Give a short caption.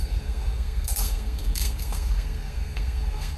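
Scattered clicks of a computer keyboard and mouse, some in quick pairs, over a steady low hum.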